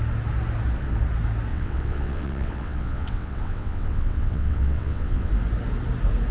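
City street traffic going by: a steady low rumble of cars, swelling a little about four and a half seconds in.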